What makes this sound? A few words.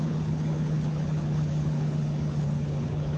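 airboat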